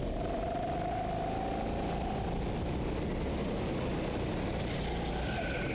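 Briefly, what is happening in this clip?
Go-kart engine heard from onboard, loud and close.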